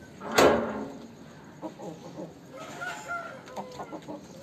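Roosters calling: a loud, short call about half a second in, followed a couple of seconds later by a string of softer clucks.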